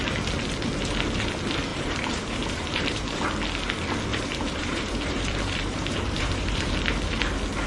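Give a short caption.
Steady rain falling with many fine drop ticks, over a low, wavering rumble of distant thunder.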